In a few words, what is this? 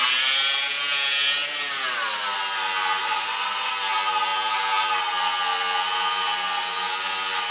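angle grinder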